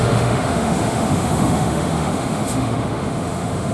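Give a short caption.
Heavy diesel trucks climbing a grade under load: a Hino tractor-trailer cement tanker's engine runs steadily.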